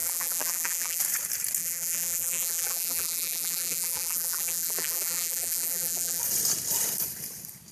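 Dry reed stalks rustling and crackling as they are pushed through and trampled, with many small snaps, dying down about a second before the end.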